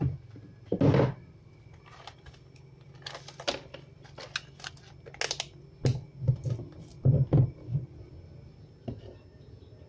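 Handling clicks and knocks as an analog multimeter is moved into place and its rotary range selector is turned, with a louder knock about half a second in. A low steady hum runs underneath.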